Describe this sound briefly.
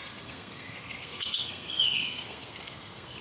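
Birds calling and chirping.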